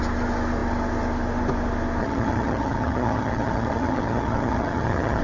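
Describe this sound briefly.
Driveline noise of a 2010 Ford Ranger twin cab on the move at around 30 to 40 km/h, heard from inside the cab: a steady running noise with a held drone. It is a mixture of a noisy driveshaft centre bearing and the slip yoke rattling on its spline.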